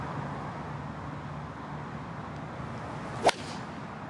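A golf iron swung on the tee and striking the ball: a brief swish ending in one sharp, loud crack of impact about three and a half seconds in.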